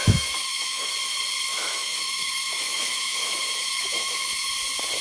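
Steady high hiss throughout, with a single low thump just after the start and faint, scattered rustling.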